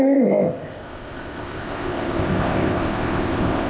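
Alaskan malamute giving a short, pitched vocal call that wavers and then falls away, ending about half a second in; after that only low room noise.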